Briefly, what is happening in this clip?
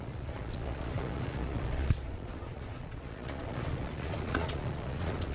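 Scattered metal clicks of hand tools being handled.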